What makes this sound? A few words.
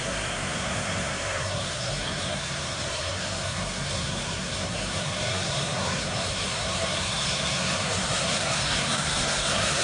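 turboprop engine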